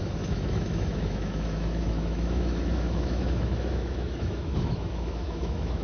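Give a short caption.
Vehicle engine running steadily with tyre noise as it drives along a rough dirt track, a constant low hum under a rough, uneven rumble.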